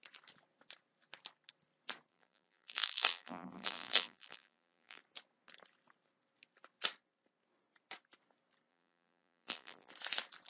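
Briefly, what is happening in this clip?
Clear plastic bag crinkling and rustling in many short bursts as it is handled and pulled off a wristwatch.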